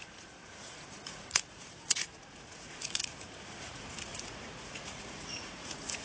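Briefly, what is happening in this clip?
Small dry twigs being snapped and trimmed by hand to similar lengths: a few scattered sharp snaps and clicks.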